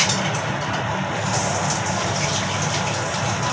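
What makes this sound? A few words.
simmering curry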